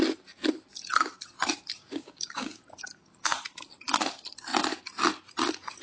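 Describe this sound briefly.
Hard, frosted chunks of ice being bitten and chewed close to the microphone: sharp crunching and cracking in quick runs, with short pauses between bites.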